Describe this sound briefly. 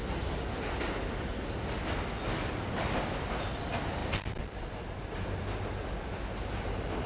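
R160 New York City subway train pulling into a station.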